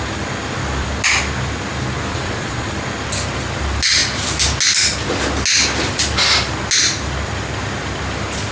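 A lighter's flint wheel being flicked repeatedly, each strike a sharp click with a short scrape. There is one strike about half a second in, then a quick run of about eight before the flame catches. A low steady hum sits underneath.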